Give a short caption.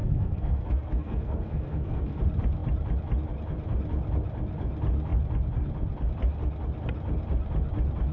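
Fishing boat engine idling, a steady low throb with quick, even pulses.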